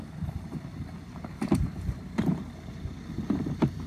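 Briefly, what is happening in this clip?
Compressed wood fire-log blocks knocked against each other and dropped onto a burning fire in a metal brazier: a string of sharp irregular knocks over a low steady rumble.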